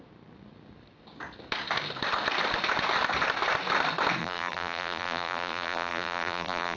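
A brief hush, then audience applause breaking out about a second in and continuing as a dense, steady clatter of many hands.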